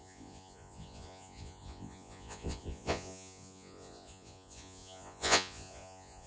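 Soft slime being handled and squeezed in the fingers, making a few small wet clicks and squelches, with a sharper, louder one about five and a half seconds in.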